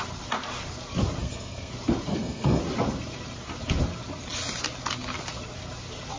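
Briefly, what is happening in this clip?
Kitchen clatter.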